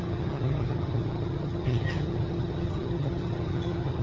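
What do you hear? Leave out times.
A steady low mechanical hum, like engines or machinery running.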